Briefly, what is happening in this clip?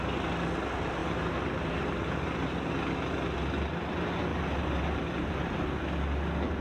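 Loaded HOWO 8x4 dump truck driving on a gravel quarry haul road, its diesel engine running steadily under the noise of the truck on the move.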